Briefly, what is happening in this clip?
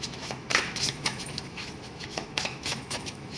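Tarot cards being handled as a card is drawn from the deck: a string of light, irregular clicks and rustles of card stock.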